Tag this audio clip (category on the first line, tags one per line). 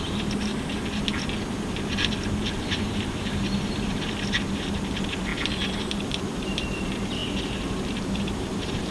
Soundscapes > Nature
data-to-sound
weather-data
field-recording
alice-holt-forest
nature
Dendrophone
phenological-recording
soundscape
artistic-intervention
raspberry-pi
sound-installation
natural-soundscape
modified-soundscape